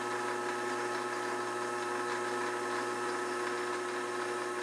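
Benchtop lathe's brush motor running steadily at speed, a constant whine made of several steady tones over a hiss.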